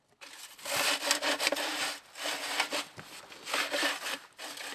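Hand saw cutting wood in repeated back-and-forth rasping strokes, starting about a second in.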